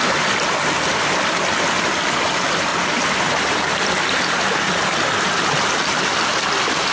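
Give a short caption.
River water running steadily over rocks: an even, unbroken noise.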